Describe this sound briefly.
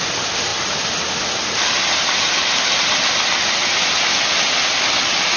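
Small mountain waterfall spilling over sloping rock ledges.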